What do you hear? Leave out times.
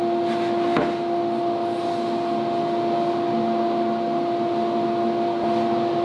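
A workshop machine's motor runs with a steady whine.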